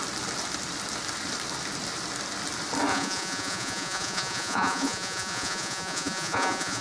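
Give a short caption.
A pan of risotto rice cooking in stock, sizzling steadily.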